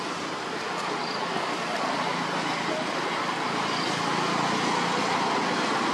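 Steady rushing outdoor background noise with a faint low hum, slowly growing louder, and a few faint short high chirps.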